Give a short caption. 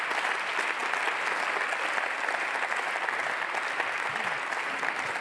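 Many members of parliament applauding in the plenary chamber: steady, even clapping from a crowd of hands.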